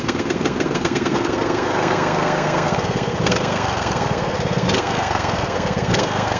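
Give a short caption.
Riding lawn tractor's engine firing up on the key and running steadily through its factory muffler, a rapid even beat of firing pulses.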